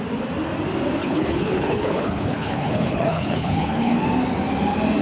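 Vehicle noise: a rumble with a whine that rises slowly in pitch and grows steadily louder, as of a vehicle speeding up.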